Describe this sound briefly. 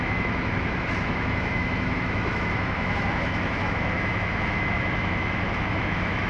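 Fire trucks' engines running steadily at a fire scene, a low drone under a constant high-pitched whine and a wash of noise.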